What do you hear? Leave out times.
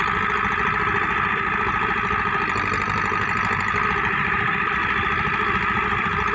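Terex backhoe loader's diesel engine running steadily while it digs, heard from a distance.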